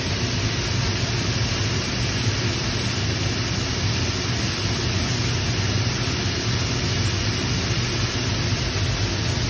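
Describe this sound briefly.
Chicken wings deep-frying in hot oil in a Dutch oven.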